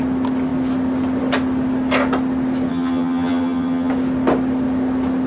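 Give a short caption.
Scattered clicks and knocks of a hollow 3D-printed plastic airplane fuselage being handled and turned over on a workbench.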